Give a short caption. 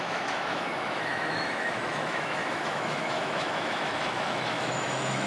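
Union Pearson Express diesel multiple-unit train pulling away: its diesel engines running with a low steady hum, with thin high squeals from the wheels on the track.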